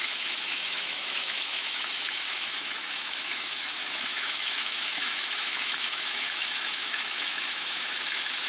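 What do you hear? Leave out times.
Breaded pork steaks frying in a wide pan of hot oil, a steady sizzle.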